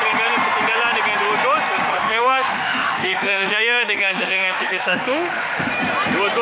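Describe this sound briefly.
A man talking close to the microphone over the steady noise of a large stadium crowd of football supporters.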